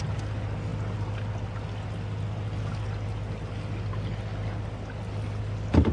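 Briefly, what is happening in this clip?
A small catfish being unhooked on a boat deck, over a steady low hum.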